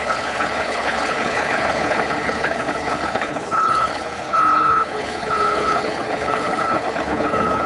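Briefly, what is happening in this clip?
Heavy construction machine's diesel engine running steadily.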